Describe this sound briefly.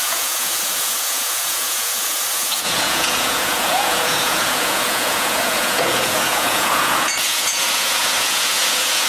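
An automated aluminium die-casting cell built around a WELLISH C/200 D cold-chamber die casting machine, running with a steady hiss of machinery.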